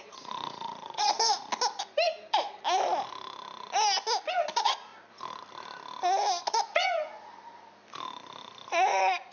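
Baby laughing in repeated bursts of short, high-pitched giggles, with brief pauses between them.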